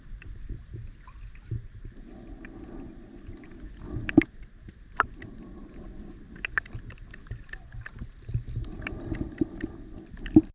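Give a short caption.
Muffled underwater sound picked up by a camera below the surface of a thermal spring pool: a low steady rumble with scattered clicks and knocks.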